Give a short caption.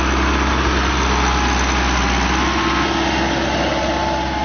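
Massey Ferguson 385's four-cylinder diesel engine working under load, pulling a plough through the soil in first gear at about 1800 rpm.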